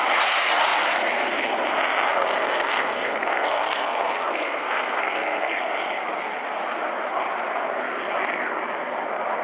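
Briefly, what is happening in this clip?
Military jet engines running at high power.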